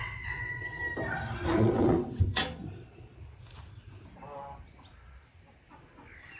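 A rooster crows once in a long held call. About two seconds in, the stove's metal oven door is latched shut with a single sharp metal clack, the loudest sound here.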